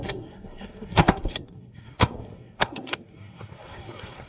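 A volley of shotgun blasts from two hunters firing at geese, about half a dozen shots in quick, uneven succession over the first three seconds or so.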